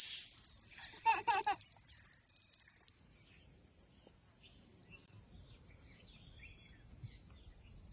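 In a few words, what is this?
cricket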